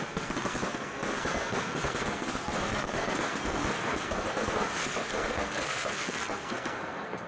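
Ground-launched fireworks firing shot after shot and bursting overhead: a rapid, dense run of pops and crackles, easing a little near the end.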